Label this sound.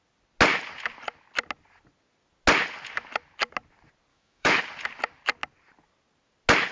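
rifle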